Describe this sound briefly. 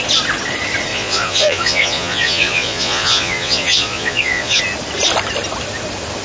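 Waterbirds calling at a wetland.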